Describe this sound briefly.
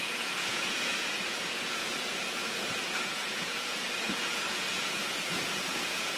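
Beer bottling line running: a steady loud din of glass bottles clinking and rattling as they crowd along chain conveyors, over a steady high machine whine.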